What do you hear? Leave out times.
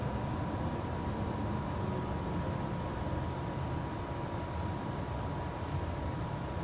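Steady rushing background noise with a faint steady hum, and two faint ticks.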